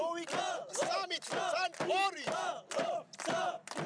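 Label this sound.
crowd chant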